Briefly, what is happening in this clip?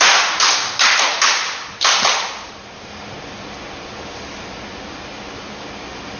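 A quick irregular run of about a dozen sharp percussive strikes, such as slaps or claps, each ringing on briefly in the room.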